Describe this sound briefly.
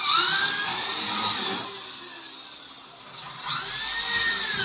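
Electric drill running under the trigger in two long runs.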